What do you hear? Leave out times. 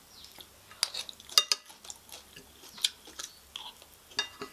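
Close-miked eating.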